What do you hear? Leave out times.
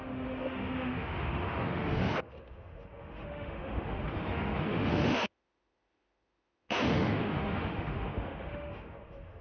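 Shoulder-fired rocket launcher blasts and rocket explosions downrange: long, loud rumbling noise.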